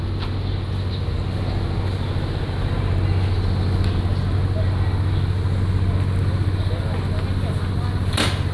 水仙宮, Hsiao Liouciou Island - In front of the temple
In the square in front of the temple